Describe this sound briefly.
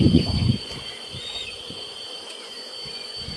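Outdoor ambience: a steady high insect drone with a few short bird chirps.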